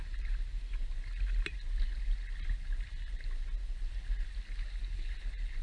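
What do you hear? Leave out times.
Shallow sea water lapping and washing right at the microphone, with small crackling splashes over a steady low rumble.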